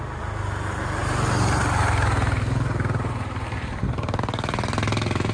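Honda Africa Twin motorcycle engine running as the bike rides up the street, getting louder to a peak about one and a half seconds in, then running on steadily. The engine has just come back to life after its ignition coil, flooded with water, was replaced.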